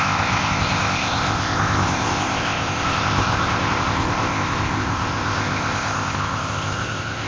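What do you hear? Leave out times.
Husqvarna TF 544 power weeder's single-cylinder air-cooled diesel engine running steadily as its rotary tines till the soil.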